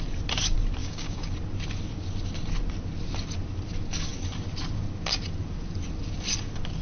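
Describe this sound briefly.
1990 Upper Deck baseball cards flipped through by hand, each card sliding off the stack against the next: a run of irregular light clicks and swishes, with an occasional soft knock.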